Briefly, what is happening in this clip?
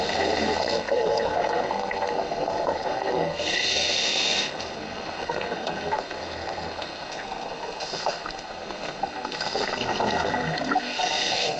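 A scuba diver's regulator heard underwater.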